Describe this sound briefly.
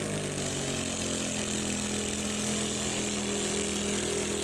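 Small, high-revving engine of a garden pulling tractor running under load as it hauls a weight-transfer sled. The pitch rises and falls several times.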